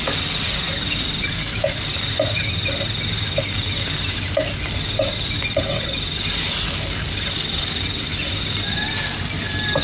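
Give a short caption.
Sliced chillies, garlic and lime leaves sizzling in oil in a nonstick frying pan, a steady hiss, with a wooden spatula stirring and now and then clicking against the pan.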